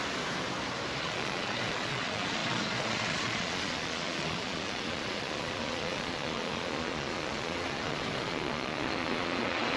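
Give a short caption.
Steady hiss of rain with a vehicle engine running underneath, a low, even hum.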